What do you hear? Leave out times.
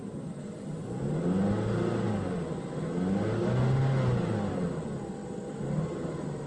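2006 Mazda 6's 2.3-litre four-cylinder engine revved in Park, heard from inside the cabin.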